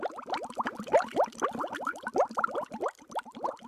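Bubbling water: a dense stream of bubbles, each a quick rising blip, thinning out near the end.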